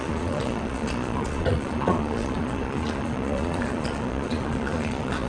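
Chewing and crunching of crispy fried pork, heard as scattered small clicks and crackles over a steady low room hum.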